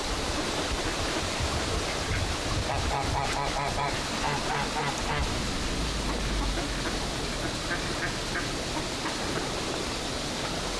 Portesham, Dorset, UK - Duck and Geese Chorus
Ducks and Geese on a village green with babbling brook.
SDRLP project funded by the heritage lottery fund